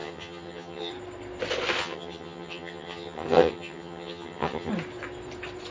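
Eating noises at a table: scattered small clicks and taps of hands, plates and a plastic cup. One louder knock comes about three and a half seconds in, over a steady low hum.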